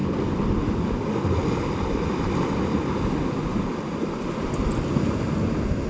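Steady wash of ocean surf with wind rumbling on the microphone.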